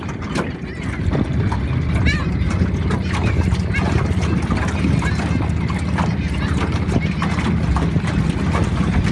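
A small boat's motor running steadily as the boat moves over the water, a low hum that grows louder about a second in, with wind and water noise around it.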